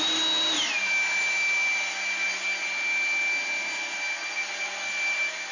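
Einhell GP-LB 18/200 Li E cordless 18 V leaf blower, with its brushless motor and axial impeller, running with a high whine and rushing air. Right at the start it revs up to a higher pitch for just under a second, then drops back and runs steady.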